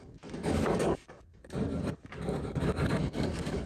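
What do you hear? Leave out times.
Handsaw cutting a notch in a wooden boat frame: rasping back-and-forth strokes in uneven runs, broken by short pauses.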